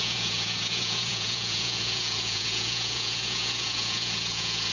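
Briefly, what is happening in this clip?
Walk-behind road saw cutting pavement: its engine runs steadily under a loud, high cutting whine from the blade in the road.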